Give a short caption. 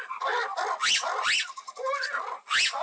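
An animal making a run of short, high, squeaky calls at irregular intervals, with lower chattering sounds in between.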